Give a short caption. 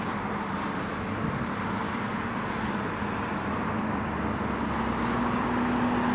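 Diesel engines of excavators running steadily as they work.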